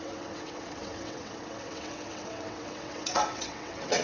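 Gravy sizzling faintly in a pan over low heat, with a steady low hum, then two sharp metallic clinks of utensils against the pan about three and four seconds in.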